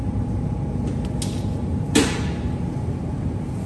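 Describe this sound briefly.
Steady low hum of supermarket background noise by an open refrigerated case.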